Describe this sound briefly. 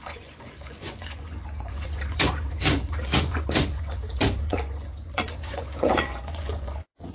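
A series of sharp knocks and taps, irregular and often in quick runs of three or four, over a faint low hum.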